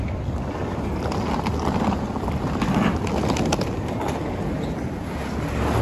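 Wheeled suitcase rolling over pavement, a steady rumble with scattered clicks, mixed with wind buffeting the phone's microphone.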